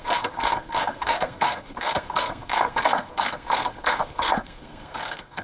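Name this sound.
ratchet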